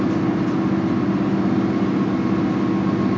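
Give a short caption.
Inside a New Flyer D40LF transit bus cruising at highway speed: its Cummins ISL diesel engine and drivetrain give a steady drone with several humming tones, over constant road and tyre noise. There are a few brief knocks from the body over the road.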